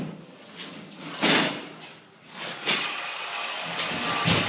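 Footsteps and knocks of someone walking over a debris-strewn floor, a string of sharp thumps with the loudest about a second in, then a steady scraping rustle near the end.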